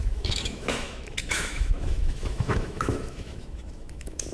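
Irregular plastic clicks and knocks from a high chair's five-point harness buckle being handled and fitted together.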